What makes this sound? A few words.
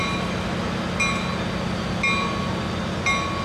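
train bell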